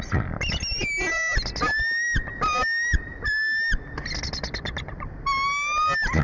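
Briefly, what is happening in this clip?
A pair of bald eagles calling together: loud bouts of high-pitched, rapid piping chatter, each a quick run of short upward-sliding notes, broken by brief pauses. This is territorial alarm calling at an intruding immature bald eagle.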